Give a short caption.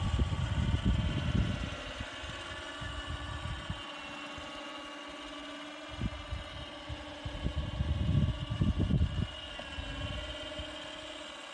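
Electric motor of an ATV-mounted game lift running steadily as it hoists a mule deer carcass, a continuous whine that cuts off abruptly when the switch is released.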